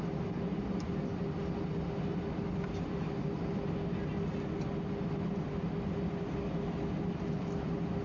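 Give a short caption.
Steady cabin noise inside an Airbus A320-232 taxiing after landing: its IAE V2500 engines run at idle over the hiss of the cabin air, a continuous hum with one held tone above it.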